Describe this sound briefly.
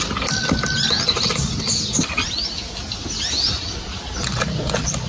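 Small birds chirping in the background over a low steady hum, with scattered light clicks and scrapes as a small screwdriver works on a dirt-caked transistor radio's case.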